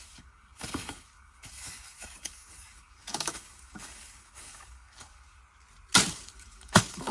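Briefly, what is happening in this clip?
A blade chopping at a wild bamboo shoot at the base of a bamboo clump, in irregular sharp strikes with pauses between.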